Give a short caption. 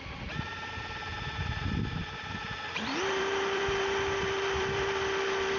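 Cordless drill driving a titanium-coated step drill bit into a painted metal housing.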